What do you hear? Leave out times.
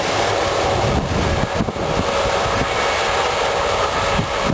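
Electric passenger train with double-deck coaches approaching and passing close at speed, its wheels rumbling and clattering on the rails; a horn sounds as it approaches.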